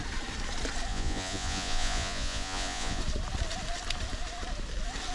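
Electric mountain bike's mid-drive motor whining steadily, its pitch wavering slightly. Under it runs a low rumble of tyres rolling over a leaf-covered dirt trail, with wind on the microphone and small knocks from the bike.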